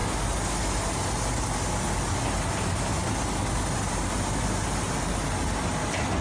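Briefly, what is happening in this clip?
Steady hum and hiss inside a Tangara electric train carriage.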